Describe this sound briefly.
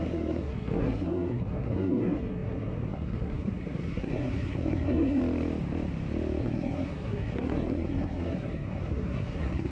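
Suzuki RM-Z250 four-stroke single-cylinder dirt bike engine under racing load, its pitch rising and falling again and again as the throttle is opened and closed.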